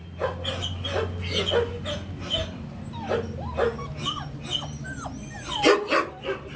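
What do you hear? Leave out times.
Six-week-old collie puppies giving short high yips and barks in quick succession.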